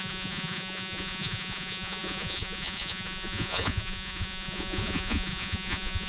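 Metal clinks of a camp cooking pot: a few quick clinks of a spoon against the pot, then a louder clink as the metal lid is set on about three and a half seconds in, followed by lighter clinks of the lid and folding wire handle, over a steady background hiss.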